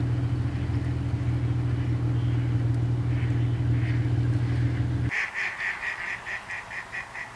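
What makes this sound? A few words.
waterfowl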